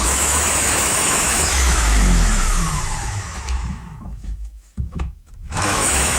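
Electric miter saw cutting a wooden board: the motor runs with the blade in the wood, then winds down with a falling whine and stops about three and a half seconds in. A few clicks follow, and near the end the saw starts up again for another cut.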